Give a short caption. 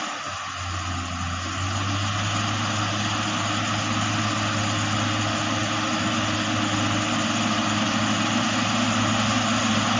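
Diesel engine of a LiuGong motor grader running steadily under load.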